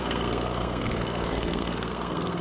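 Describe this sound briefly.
Gas string trimmer engine running steadily at high speed while the line cuts weeds, its pitch sagging now and then under load.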